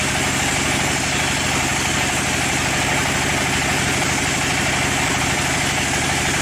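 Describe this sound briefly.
Band sawmill running steadily, its blade cutting lengthwise through a log: a continuous machine drone mixed with sawing noise.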